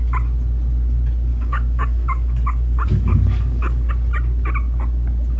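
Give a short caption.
Newborn Havanese puppies, about two weeks old, squeaking and whimpering faintly in short high cries scattered throughout, some sliding down in pitch. A steady low hum runs underneath.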